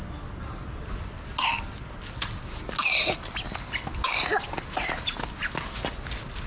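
A person coughing four times, the first about a second in and the rest roughly a second apart, over a steady low rumble.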